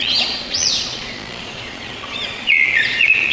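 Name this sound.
bird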